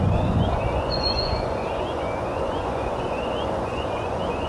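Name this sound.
animal chorus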